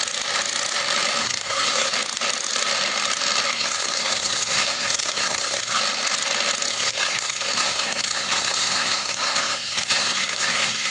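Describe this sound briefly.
Battery-powered Plarail toy trains running on plastic track, their small electric motors and gearboxes whirring with a steady rattling buzz.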